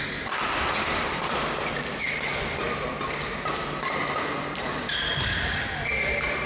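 Badminton rally in a men's doubles match: rackets striking the shuttlecock in a fast run of sharp hits, roughly two a second. Short high squeaks from players' shoes on the court mat come between the hits.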